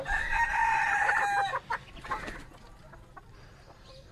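A rooster crowing once, a call of about a second and a half that drops slightly in pitch at the end, followed by a few fainter clucks.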